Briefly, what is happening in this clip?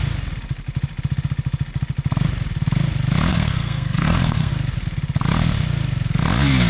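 KTM RC 390 single-cylinder engine running through an Austin Racing slip-on exhaust.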